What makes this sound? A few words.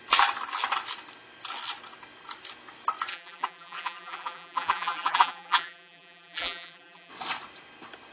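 ratchet wrench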